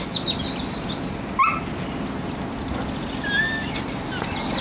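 A dog gives one short, high yip about one and a half seconds in, while small birds chirp and sing in the background.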